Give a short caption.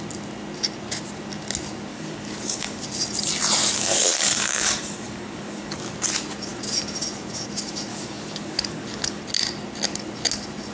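Masking tape being picked at and peeled off a knurled aluminium Maglite tube: scattered small crackles and clicks.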